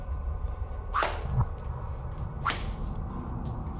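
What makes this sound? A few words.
whip cracks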